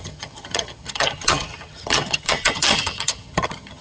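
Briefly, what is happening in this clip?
A bolt and large metal washer being handled and fitted by hand through a Molle panel: irregular sharp metallic clicks and knocks.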